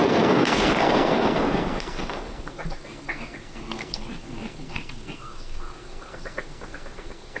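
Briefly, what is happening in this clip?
A large flock of ducks beating their wings as they lift off.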